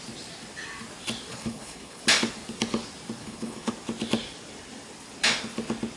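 Kitchen knife tip cutting into a tomato slice on a wooden cutting board: many small clicks and taps of the blade on the tomato and board, coming in little clusters, with two louder, longer rasps about two and five seconds in.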